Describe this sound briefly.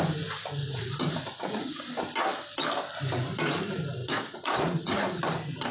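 Perforated metal ladle stirring and scraping onion and masala in a metal kadai.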